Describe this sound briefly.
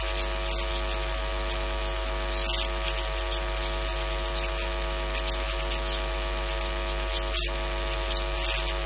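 Steady electrical mains hum with a buzz of many fixed tones over a constant static hiss.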